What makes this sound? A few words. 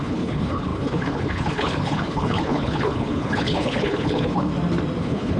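water pouring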